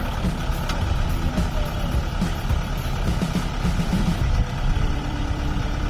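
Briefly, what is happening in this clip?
Kubota MU5501 tractor's four-cylinder diesel engine running steadily under load while it backs a loaded trolley through soft soil.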